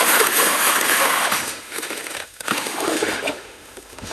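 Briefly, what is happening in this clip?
Wet gravel and gray clay being shovelled out of an icy, water-filled hole and worked through a metal classifier screen into a pail.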